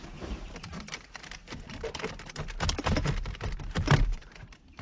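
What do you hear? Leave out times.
The plastic centre dash trim of a Toyota Hilux being pried and worked loose by hand, its clips being popped out: a busy run of plastic clicks, knocks and rattles.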